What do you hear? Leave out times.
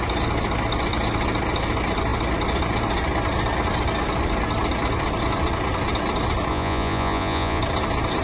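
The diesel engine of a HOWO 6x4 dump truck running steadily during a tipper-body lifting test, with no change in speed.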